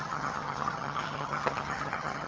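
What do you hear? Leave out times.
Steady rushing outdoor background noise, with a couple of short sharp clicks.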